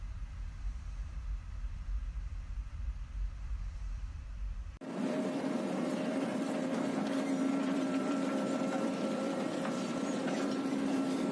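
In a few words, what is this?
ship unloader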